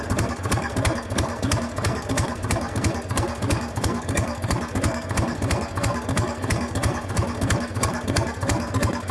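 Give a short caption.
A 1952 Gardner 2LW two-cylinder diesel engine running steadily with an even, slow beat on its test run after overhaul. It is heavy and low close up.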